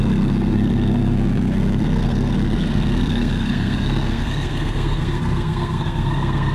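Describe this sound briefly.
2005 Kawasaki ZX-10R's inline-four engine idling steadily while still cold, picked up by a small camera microphone that catches the exhaust note poorly.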